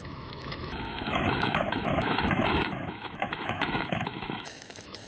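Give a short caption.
Crunching and rustling of dry straw stubble underfoot, in two short spells of crackling with scattered small clicks.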